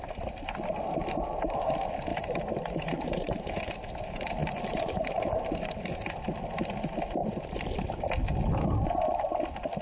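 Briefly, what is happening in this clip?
Muffled underwater sound of seawater moving, full of a constant crackle of small clicks and gurgles.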